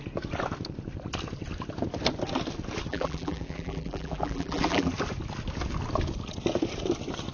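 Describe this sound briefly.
Water splashing, trickling and dripping in shallow muddy water as people wade through it and handle the net and fish: many short, irregular splashes.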